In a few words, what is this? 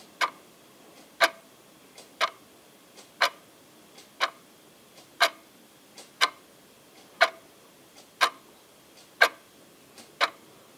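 clock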